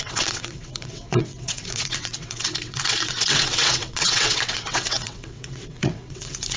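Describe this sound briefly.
Baseball trading cards being handled and flicked through.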